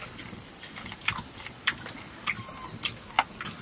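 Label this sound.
cat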